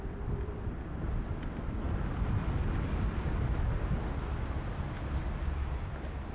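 A road vehicle going by: a low rumble that swells to its loudest in the middle and fades again, over steady outdoor traffic noise.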